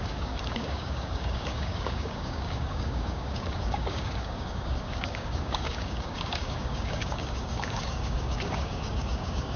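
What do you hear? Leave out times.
Steady low wind rumble on the microphone.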